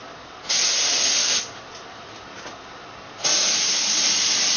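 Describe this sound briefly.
Compressor-fed HVLP spray gun spraying urethane finish in short passes.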